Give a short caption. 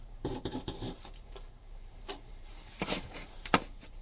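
Irregular light clicks and scratching from hands working at a desk, with taps on a computer keyboard.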